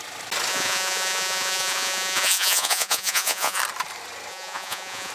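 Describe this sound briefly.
Car engine idling as the car creeps forward. Its tyre crushes hard plastic toys with loud cracks and crunches, several times over, between stretches of steady engine running.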